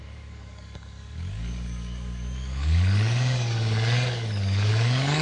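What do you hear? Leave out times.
Tube-frame rock-crawler buggy's engine idling.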